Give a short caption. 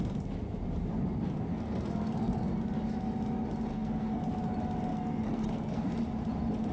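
Inside a Class 158 diesel multiple unit on the move: the steady drone of its underfloor diesel engine mixed with wheel and rail noise.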